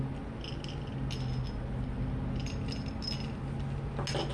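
Tweezers and a small metal keychain ring clinking and ticking faintly while the ring is worked onto a keychain charm, with one sharper click about four seconds in. A low steady hum sits underneath.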